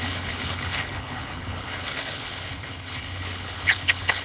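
Dogs' paws rustling and crunching through a thick layer of dry fallen leaves as they walk and sniff. A few short high squeaks come near the end.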